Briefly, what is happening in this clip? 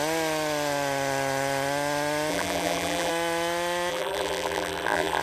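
Echo two-stroke chainsaw cutting through a log.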